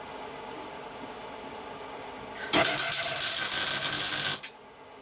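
MIG welder putting a tack weld on a steel bracket: about two seconds of loud arc crackle that starts with a few sputters and cuts off sharply.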